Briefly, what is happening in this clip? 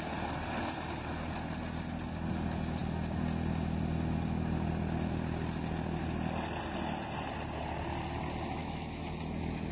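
Engine-driven chaff cutter (forage chopper) running steadily: a continuous engine drone with a broad rushing noise over it.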